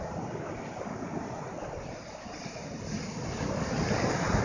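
Ocean surf washing onto the shore, swelling louder near the end, with wind rumbling on the microphone.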